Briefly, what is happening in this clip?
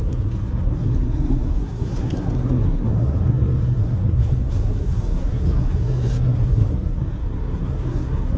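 Audi car driven at speed on a race track, heard from inside the cabin: a steady, loud low rumble of engine, tyres and wind, with a fainter engine note rising and falling now and then.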